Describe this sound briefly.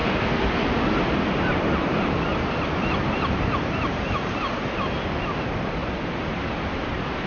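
Seabird-colony ambience: a steady rush of wind and sea.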